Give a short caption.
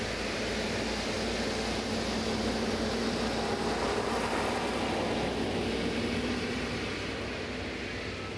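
Diesel multiple unit's engine running steadily at a standstill.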